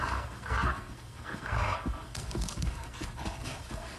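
Dogs tugging on a rope toy, huffing and panting in short noisy breaths, with a few sharp clicks near the middle.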